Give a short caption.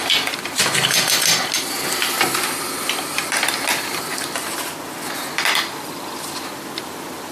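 Hands handling a fine wire and small tools on the bench while re-soldering a backlight tube's lead.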